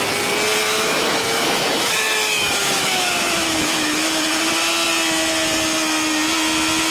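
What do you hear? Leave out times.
Sport motorcycle engine at high revs, heard from onboard over rushing wind.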